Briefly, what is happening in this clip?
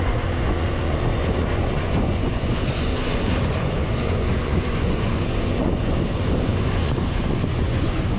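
Wind rushing over an action camera's microphone on a moving motorbike, with the engine running steadily underneath.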